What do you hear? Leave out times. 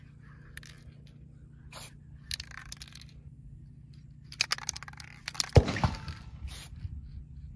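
Aerosol spray paint can sprayed in a series of short hisses, spotting accent paint through mesh netting.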